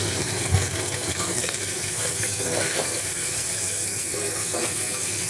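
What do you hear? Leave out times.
Potato sticks frying in hot oil in an aluminium pot, a steady sizzle with occasional faint scrapes of stirring.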